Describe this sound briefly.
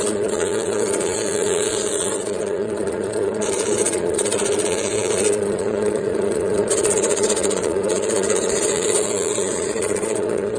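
Benchtop drill press running steadily with a sanding drum in its chuck, a plywood edge pressed against the spinning drum.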